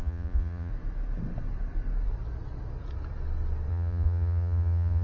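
Inside the cabin of a moving Citroën C6: low engine and road rumble, with a steady low drone that comes in a little past two seconds and grows louder about a second later.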